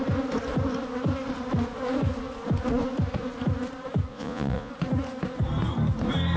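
Honey bees buzzing close past the microphone, one after another, each buzz falling quickly in pitch as a bee flies by, a couple of passes every second, around a hive that is opened up.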